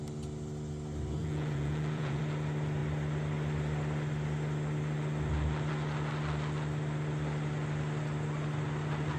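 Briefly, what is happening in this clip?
Hot air rework station running.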